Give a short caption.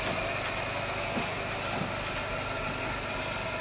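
Small steam locomotive standing at rest and venting steam.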